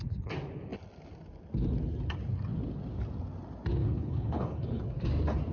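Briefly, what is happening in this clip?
Stunt scooter's wheels rolling on a skatepark ramp.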